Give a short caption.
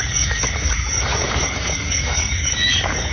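Night chorus of insects and frogs: steady, pulsing high-pitched chirping over a low rumble, with a few faint clicks.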